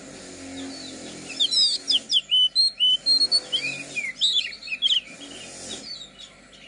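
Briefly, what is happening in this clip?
Oriental magpie-robin of the white-bellied kacer poci form singing vigorously in fast, loud runs of sharp chirps and whistles.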